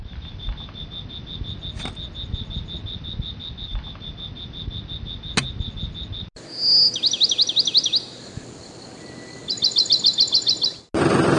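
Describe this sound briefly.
Dubbed-in nature sounds.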